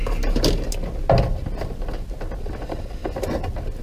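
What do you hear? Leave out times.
Hands handling plastic parts and wiring inside a front-load washer's cabinet: rustling and scraping with a few sharp plastic clicks and knocks.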